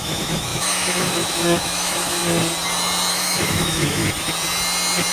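Electric straight grinder running with a burr against olive wood, giving a steady motor whine.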